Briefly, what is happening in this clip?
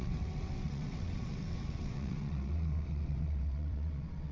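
Vehicle engine and road noise heard from inside a moving vehicle: a steady low rumble, with the engine note slowly rising and falling.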